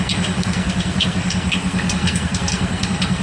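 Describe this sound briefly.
Steady low hum of a small engine or motor running with a fast, even pulse, with scattered light ticks over it.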